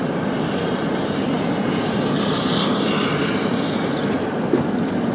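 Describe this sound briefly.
Road and engine noise heard inside a moving car, a steady rumble.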